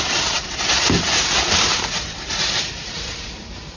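White plastic wrapping rustling and crinkling as it is handled and pulled open by hand, with one sharp click about a second in. The rustling dies down over the last second or so.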